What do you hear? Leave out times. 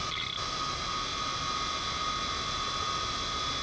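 Toshiba MK2326FC 2.5-inch three-platter IDE hard drive spinning at 4200 rpm with a steady high whine, its spindle bearings in good shape.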